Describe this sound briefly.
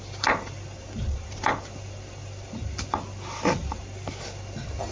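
A knife chopping on a cutting board.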